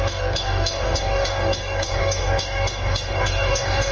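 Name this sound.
train horn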